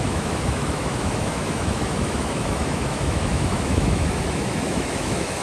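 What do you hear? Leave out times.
A fast, silt-laden glacial meltwater river rushing through turbulent rapids, a steady loud roar, with wind buffeting the microphone.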